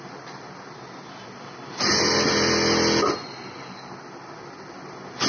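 Electric sewing machine running in two short stitching runs, the first about two seconds in and lasting a little over a second, the second near the end and shorter; each starts suddenly and ends with a short click as the machine stops.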